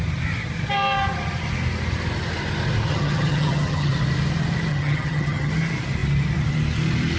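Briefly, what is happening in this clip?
Distant GEU-40 diesel-electric locomotive approaching, its engine a low, steady rumble that grows slowly louder.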